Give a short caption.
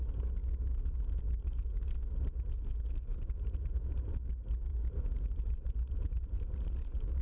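Mountain bike rolling fast over a gravel track: a steady, loud low rumble from wind buffeting the bike-mounted camera's microphone and tyre noise on the gravel, with scattered small clicks and rattles from the bike.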